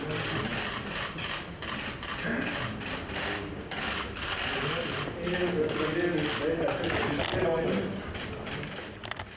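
Many camera shutters clicking in rapid, irregular bursts during a posed group photo, over a murmur of voices. One sharper, louder click stands out about three-quarters of the way through.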